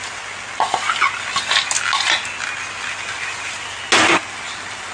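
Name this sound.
food pouring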